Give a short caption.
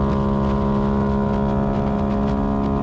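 Yamaha Y15ZR's single-cylinder 150 cc four-stroke engine running at steady cruising revs while riding, heard from the rider's seat.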